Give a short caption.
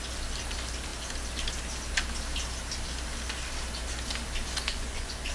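Light, scattered clicks and taps from working at a computer keyboard, over a steady low hum.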